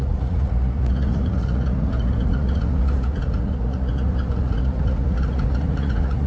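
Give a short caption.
Steady engine and tyre rumble heard from inside a vehicle's cabin while it drives along a paved road.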